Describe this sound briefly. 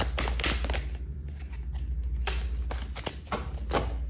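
A deck of tarot cards being shuffled by hand.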